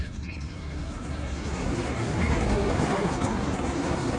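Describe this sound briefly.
Nature ambience under the slideshow.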